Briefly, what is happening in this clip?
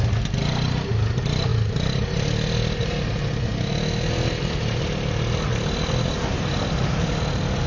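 ATV engine running steadily close by, with a low, continuous hum and indistinct voices over it.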